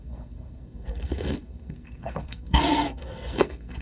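Slurping spicy sundae gukbap broth off a spoon and chewing, with a few short slurps and clicks and a louder slurp about three seconds in. A steady low hum of wind and rain runs underneath.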